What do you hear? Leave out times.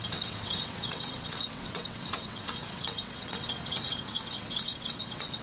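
Metal picks clicking and ringing against a takoyaki pan as the balls are turned, a dense irregular run of small metallic clicks, with a steady low hum underneath.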